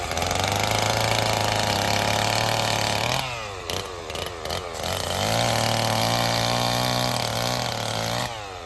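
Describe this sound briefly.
Two-stroke Stihl chainsaw being started.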